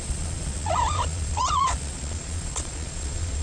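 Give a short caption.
Cat in labour purring steadily.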